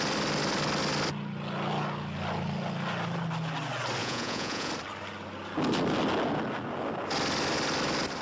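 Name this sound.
machine gun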